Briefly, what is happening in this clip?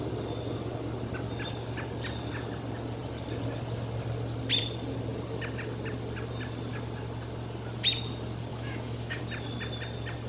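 Small birds chirping, with short, high notes in quick little groups throughout, over a steady low hum.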